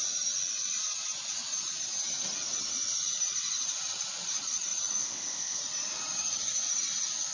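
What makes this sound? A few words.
RC truck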